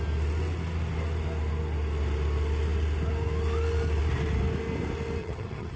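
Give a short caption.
Volvo EC300D L crawler excavator's diesel engine running steadily under load as it digs and swings soil.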